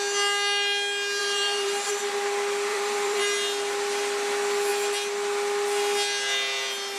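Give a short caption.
Router spinning a bearing-guided flush trim bit, cutting the walnut and maple rack's edge flush to a plywood pattern: a steady high whine with the hiss of wood being cut.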